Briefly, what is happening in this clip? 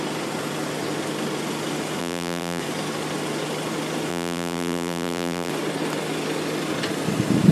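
Steady hum of cars and a pickup truck idling in a queue at a railroad crossing, with a constant low engine tone.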